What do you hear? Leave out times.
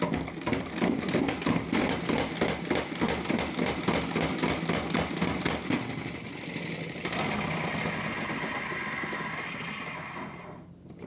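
Pump-style salad spinner spin-drying washed lettuce.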